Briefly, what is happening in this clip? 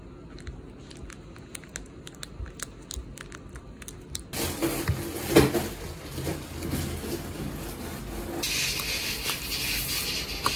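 Light clinks and taps of dishes and cutlery, with some hiss that may be pouring or running liquid. The background changes abruptly several times, as if separate short scenes were cut together.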